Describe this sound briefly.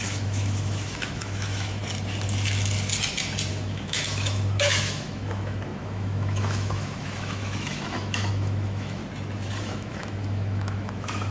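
A large tuna knife cutting through a bluefin tuna's flesh along the backbone, with scraping and a few sharp clinks of the blade against bone and board.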